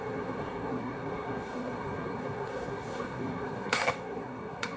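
Steady fan hum in a kitchen, with a few sharp clinks of a dish and utensils about four seconds in and again near the end.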